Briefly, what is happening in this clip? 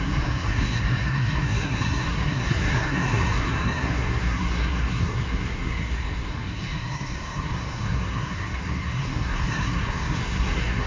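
Wind on the microphone at riding speed over the high whine of a 2016 Energica Eva electric motorcycle's motor and drivetrain. The whine slowly falls and rises in pitch several times as road speed changes through the bends.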